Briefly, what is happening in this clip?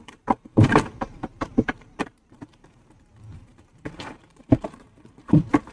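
Scattered short clicks and light knocks of small hard objects being handled.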